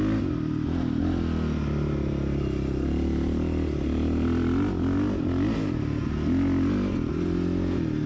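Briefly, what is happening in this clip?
Yamaha Raptor 660 sport quad's single-cylinder four-stroke engine running under way, its revs rising and falling again and again with the throttle.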